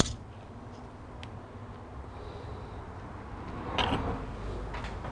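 A single sharp snap as the finned metal heatsink is pried free of the 486 CPU's thermal paste, followed by a faint tick and, about three and a half seconds in, a short scraping rustle of handling.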